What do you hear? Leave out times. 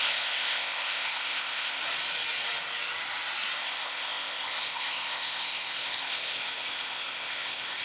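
Handheld electric angle grinder with an abrasive disc grinding the edge of an iron-plate chopping knife to sharpen it: a continuous, loud, harsh grinding hiss over the motor's steady whine.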